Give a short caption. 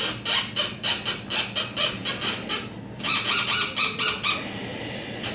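Homemade Minipulse Plus pulse induction metal detector's audio output: a high-pitched tone.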